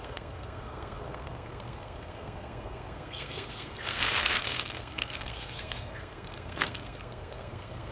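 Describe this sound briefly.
A person blowing on a spark caught in a small piece of tinder, trying to nurse it into an ember.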